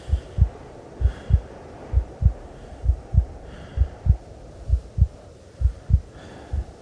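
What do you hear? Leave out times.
Heartbeat, a sound-design effect.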